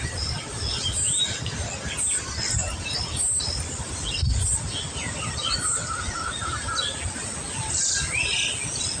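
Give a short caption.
Small birds chirping.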